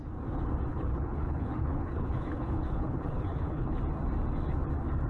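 Steady road noise of a car driving at highway speed, tyre and wind noise heard from inside the cabin.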